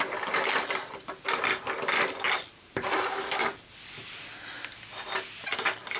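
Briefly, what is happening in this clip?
Small plastic Jyudenchi toy batteries clicking and clattering against each other and a wooden tabletop as they are gathered up and stood in rows.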